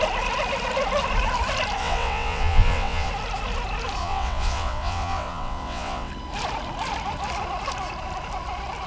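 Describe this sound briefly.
WLtoys 124301 1/12-scale RC military truck driving through muddy puddles: water splashing and churning under its tyres, with the whine of its 370 electric motor and all-plastic gearbox wavering with the throttle.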